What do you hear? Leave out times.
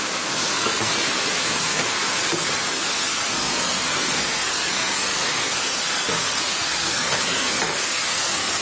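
Water spraying and splashing on a plastic poultry feeder pan as it is rinsed.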